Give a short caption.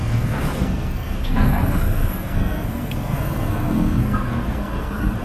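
Busy city street traffic: a steady low rumble of passing engines.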